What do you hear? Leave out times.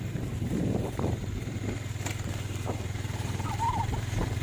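Engine running steadily with a low, even hum, with a few short knocks and rustles over it.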